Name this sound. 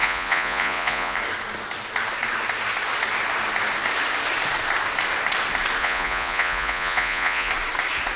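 audience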